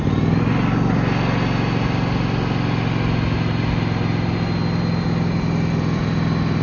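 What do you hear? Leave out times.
WoodMizer LT15 portable sawmill's gasoline engine running after a cold start in below-freezing weather. It runs steadily.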